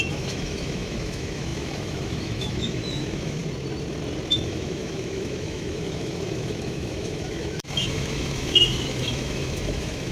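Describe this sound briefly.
Steady low background rumble, with a few short, sharp high-pitched sounds scattered through it.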